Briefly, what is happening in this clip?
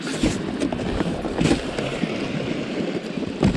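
Cardboard box being handled and opened: irregular scraping, rubbing and light knocks of cardboard and packaging.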